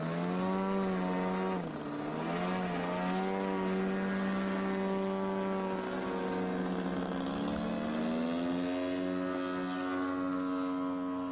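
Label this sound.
model airplane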